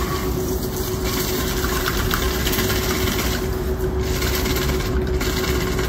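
Shaken cocktail double-strained from a steel shaker tin through a fine mesh strainer into a coupe glass: a faint, steady trickle of liquid over a steady low hum.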